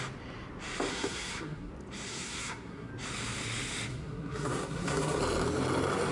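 Noodles being slurped from a bowl with chopsticks: about five separate slurps, the last and longest near the end, with a single light tap about a second in.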